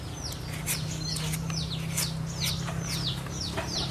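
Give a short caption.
Chicks peeping.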